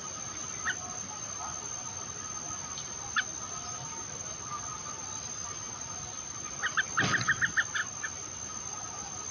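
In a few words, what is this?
insect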